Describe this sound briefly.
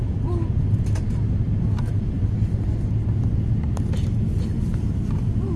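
Steady low rumble of cabin noise inside an Airbus A350-900 airliner descending through cloud, with a few faint clicks.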